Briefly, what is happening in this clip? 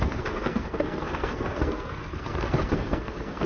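Wind buffeting the microphone with a steady low rumble, mixed with tyre and frame rattle from an electric mountain bike being ridden down a trail.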